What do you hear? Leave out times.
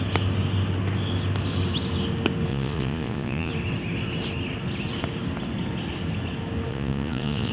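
Outdoor ambience: faint bird chirps over a steady low hum, with a few short, sharp clicks scattered through it.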